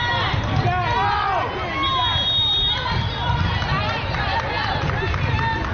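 Overlapping voices of spectators and players in a large indoor hall, with one short, steady, high referee's whistle a little over two seconds in, lasting under a second, signalling the serve.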